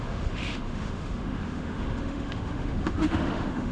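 A motor vehicle's engine running with a steady low rumble, a short hiss about half a second in and a brief clatter around three seconds.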